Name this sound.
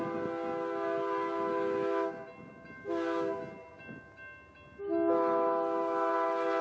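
train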